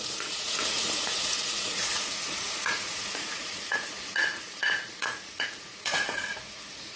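Butter sizzling in an aluminium saucepan as flour is poured into it to start a roux, with a string of sharp, briefly ringing clicks about halfway through.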